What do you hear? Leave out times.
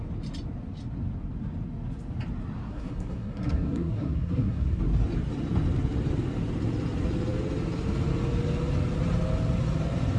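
1957 Chevrolet Task Force 3800 truck running down the road, its engine and drivetrain heard from behind the wheel.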